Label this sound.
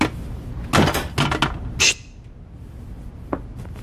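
jacket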